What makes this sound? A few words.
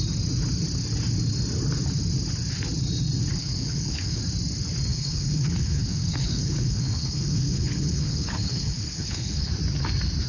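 insects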